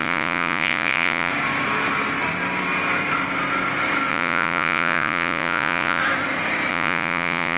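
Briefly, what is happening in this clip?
ATV engine running steadily as it climbs and rolls along a rough, rocky dirt trail, with a few short clicks and knocks from the ride.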